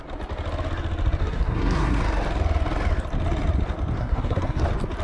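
Bajaj Pulsar 220's single-cylinder four-stroke engine running as the motorcycle is ridden slowly over rough grassy ground, heard from the rider's seat with a heavy, uneven low rumble.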